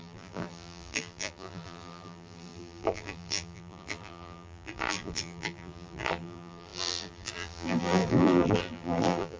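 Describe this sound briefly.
Scattered clinks, clicks and knocks of hand tools and the sewage pump's housing being handled and worked on a workbench.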